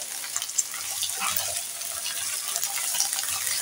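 Cut okra frying in oil in a karahi: a faint, steady sizzle with a few small crackles.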